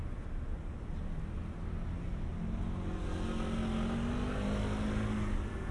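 A car passes close by on a city street: its engine note and tyre hiss swell about two and a half seconds in, peak, then fade away, with the pitch dipping as it goes. The steady hum of city traffic runs underneath.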